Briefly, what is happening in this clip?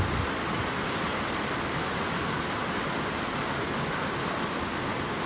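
Steady rainfall: an even hiss of rain with faint scattered drop ticks.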